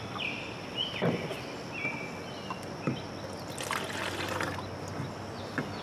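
Liquid poured from a plastic jug into a glass measuring cup, trickling with a thin ringing tone as the cup fills for about three seconds, with a small click partway through.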